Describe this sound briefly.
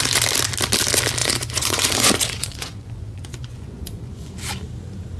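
Foil wrapper of a Terminator collectible card game booster pack being torn and peeled open.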